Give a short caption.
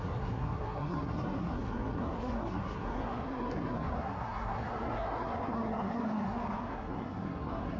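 Steady outdoor street traffic noise, a continuous rumble with a hiss above it.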